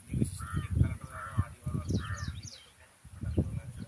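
Bird honking three times in quick succession, goose-like calls, over low rumbling.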